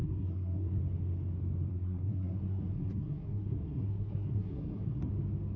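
Car engine and road noise heard from inside the cabin while driving: a steady low drone, with two faint ticks about two and a half and four and a half seconds in.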